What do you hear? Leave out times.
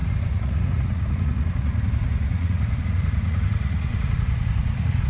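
2025 Indian 101 Scout's 1250 cc liquid-cooled V-twin idling steadily through its stock exhaust.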